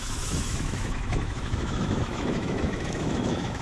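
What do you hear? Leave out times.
Outboard motor running steadily at trolling speed, a low drone, with wind on the microphone.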